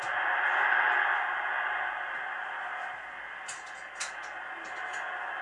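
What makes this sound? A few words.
crowd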